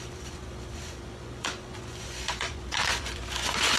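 A ceramic mug being handled and set down: a sharp click a little over one and a half seconds in and two light taps about a second later, then paper wrapping starting to rustle near the end.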